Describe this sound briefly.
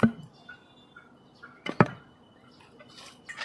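A few sharp knocks and clinks with rustling between them.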